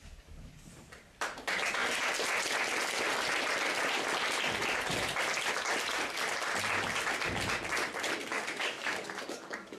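Audience applauding, starting suddenly about one and a half seconds in and thinning out near the end.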